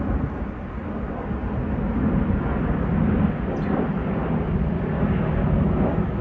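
Jet engines of a Gulf Air Boeing 787 on final approach with its landing gear down, heard from the ground as a steady low rumble.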